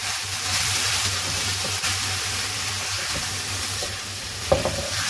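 Vegetables and chicken sizzling in a non-stick wok over high heat while a spatula stirs and scrapes them, with one sharper clack of the spatula against the pan a little before four and a half seconds in.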